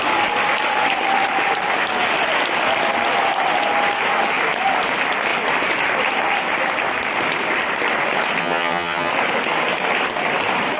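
Audience applause: many hands clapping in a steady, even patter.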